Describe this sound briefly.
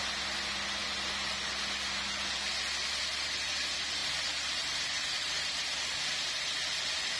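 Large sawmill band saw running steadily, its blade cutting lengthwise through a big rain tree (trembesi) log on the carriage.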